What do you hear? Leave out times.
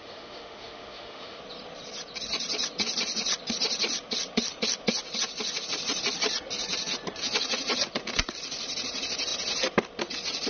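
Wire brush scrubbing a fresh weld bead where a thin galvanized square tube meets a steel plate, cleaning off slag.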